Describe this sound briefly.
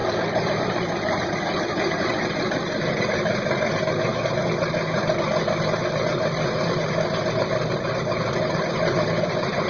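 Twin big-block Chevrolet 454 V8 MerCruiser sterndrive engines idling steadily through through-transom exhausts, running on freshly fitted Holley carburetors that are being set up.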